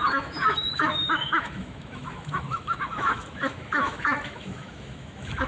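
A flock of white Pekin ducks quacking, many short calls overlapping a few tenths of a second apart, thinning out about four and a half seconds in.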